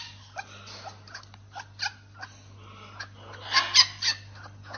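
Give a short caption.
A couple of thumps.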